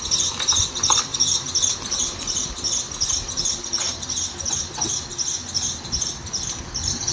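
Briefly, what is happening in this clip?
2003 Chevy SSR's V8 with Corsa exhaust running low as the truck rolls off.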